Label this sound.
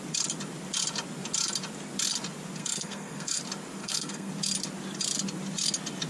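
ratchet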